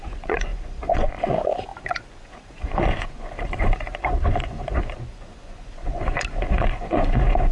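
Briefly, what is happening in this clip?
Muffled underwater knocks, scrapes and low rumbling, heard through a waterproof camera housing as a freediver works along rocks and grabs a lobster by hand.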